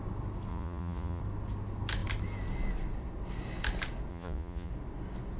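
A few faint clicks at a computer over a low steady hum: one at the start, a pair about one and a half seconds in and another pair about three and a half seconds in.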